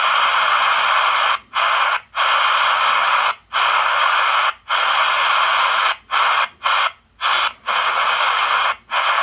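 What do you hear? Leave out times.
Shortwave static hiss from a Hanrongda HRD-747 receiver tuned around 3.48 MHz, with no station heard. The hiss cuts out briefly about a dozen times at uneven spacing as the frequency is stepped, the receiver muting its audio for a moment with each tuning step.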